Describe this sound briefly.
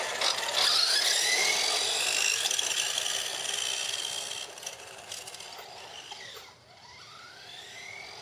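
Electric motor and drivetrain of a 1990s Air Beam RC car whining at high pitch, rising several times as the car speeds up.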